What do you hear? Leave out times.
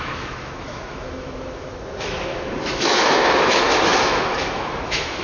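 Tennis ball bounced on an indoor hard court.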